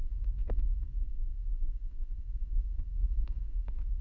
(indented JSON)
{
  "title": "Utena, Lithuania, dried hops",
  "date": "2019-02-04 16:15:00",
  "description": "winter. mild wind. contact mics on a wild dried hops",
  "latitude": "55.52",
  "longitude": "25.58",
  "altitude": "107",
  "timezone": "Europe/Vilnius"
}